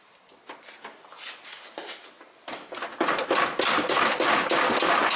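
Pliers working the metal cover of a Volkswagen ignition coil held in a vise: a few faint clicks at first, then from about halfway a dense, loud run of metallic clicking and scraping as the cover is bent, stopping just before the end.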